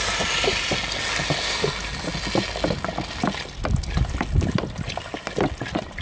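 Water poured from an upturned plastic bottle into a pot of chopped vegetables. It is a steady splashing rush for about two seconds, then breaks into uneven glugs and splashes as the bottle lets air in.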